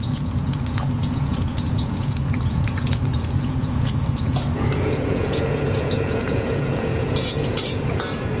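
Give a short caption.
Eggs frying in hot oil in a steel wok over a gas burner, a steady hiss over a constant low burner rumble, with occasional sharp clicks as more eggs are added.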